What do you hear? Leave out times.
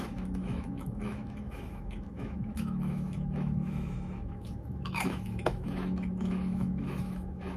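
A person biting and chewing crisp chips close to the microphone: many short crunches.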